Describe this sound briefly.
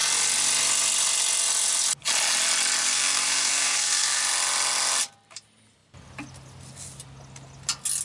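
Power drill boring into a travel trailer's thick steel frame with a DeWalt pilot-point bit, for mounting a stabilizer jack bracket: a few short starts.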